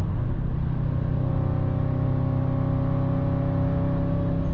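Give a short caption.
Subaru WRX STI's turbocharged flat-four engine with an aftermarket Invidia exhaust, heard from inside the cabin while accelerating hard through the gears.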